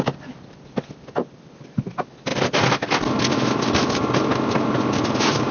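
A few light scattered taps and knocks, then, from just under two and a half seconds in, a louder crinkling, papery rustle of kraft-faced fiberglass insulation batts being handled and pushed into the stud wall, over a faint steady hum.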